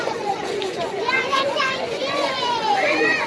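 Children shouting and chattering at play, many high voices overlapping.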